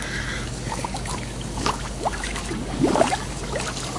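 Gentle sloshing and trickling of river water around a large wels catfish being held at the surface and eased away for release, with a slightly louder slosh about three seconds in.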